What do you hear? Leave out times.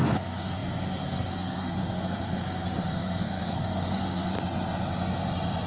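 GAM combine harvester's engine and threshing machinery running while it cuts rice, a loud, dense drone that slowly fades as the machine moves off.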